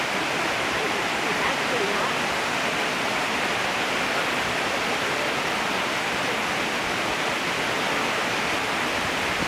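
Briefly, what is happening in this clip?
Rushing white water of the Brooks River rapids, a steady even rush throughout.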